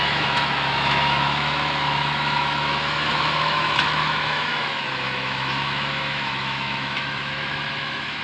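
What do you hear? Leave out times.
Kubota tractor's diesel engine running under load as its front dozer blade pushes through brush and small trees.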